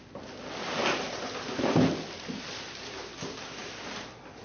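Plastic wrapping rustling and cardboard packaging being handled while a generator is unpacked from its box, with one heavy thump about two seconds in.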